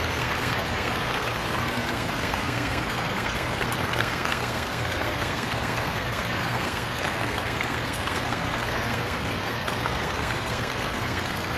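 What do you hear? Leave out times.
Steady rain falling, an even hiss that does not change, with a faint low hum underneath.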